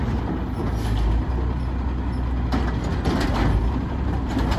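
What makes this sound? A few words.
garbage truck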